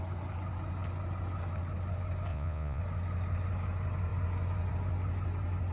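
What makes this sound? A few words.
diesel engine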